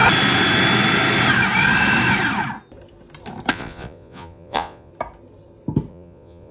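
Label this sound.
food processor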